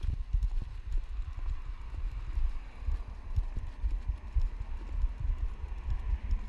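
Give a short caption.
Walking on a pavement: a quick, steady run of low thumps from footsteps jolting a body-worn camera.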